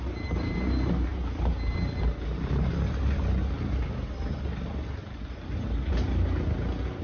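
Small wheels of a rolling bag rumbling unevenly over the studded rubber floor of an airport jet bridge, with footsteps; a sharp click about six seconds in.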